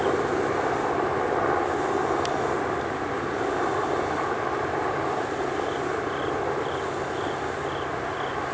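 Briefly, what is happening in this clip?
Black Hawk military helicopter flying overhead.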